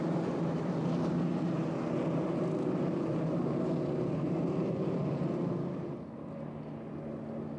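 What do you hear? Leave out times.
Several racing engines running hard together, their overlapping notes shifting up and down in pitch.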